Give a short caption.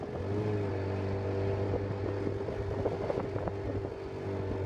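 Tuk-tuk's small engine running as it drives through town traffic, heard from the open passenger cab, its note rising and falling as it speeds up and slows, over wind and road noise.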